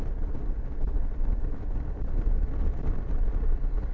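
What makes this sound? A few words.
scooter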